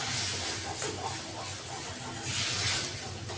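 Hot water hissing and sizzling in a metal kadai of frying potato and poppy-seed mixture as it is stirred with a metal ladle. The hiss swells about half a second in and again around two and a half seconds in.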